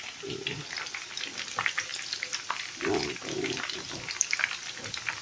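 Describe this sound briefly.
Pork and vegetable meatballs deep-frying in hot vegetable oil: a steady crackle of small, irregular pops as they brown toward done.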